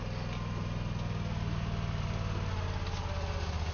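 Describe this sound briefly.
Toro Dingo tracked compact loader's engine running steadily under work, with a whine that rises and falls over and over as the machine digs and lifts dirt and stone.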